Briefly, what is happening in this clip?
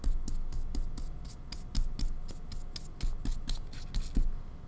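Paintbrush scratching and dabbing acrylic paint on paper: a rapid, irregular run of short brush strokes.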